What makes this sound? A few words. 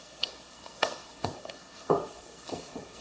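Lego bricks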